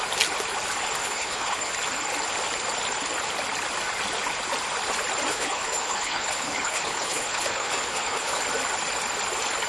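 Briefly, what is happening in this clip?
Stream water running with a steady rush.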